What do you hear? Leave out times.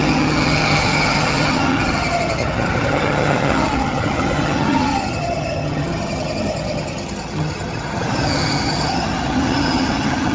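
JCB backhoe loader's diesel engine running under load, revving up and dropping back again and again as the front bucket pushes and lifts soil.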